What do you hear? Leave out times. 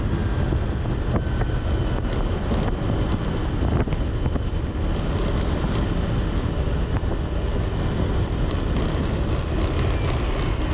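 Steady wind rush buffeting the microphone on a moving motorbike, mixed with engine and road traffic noise.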